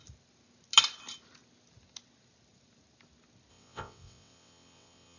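A few light knocks and clinks of a plastic container of crumbled cheese against a stainless steel mixing bowl as the cheese is tipped in. The sharpest knock comes about a second in, and a softer one about four seconds in.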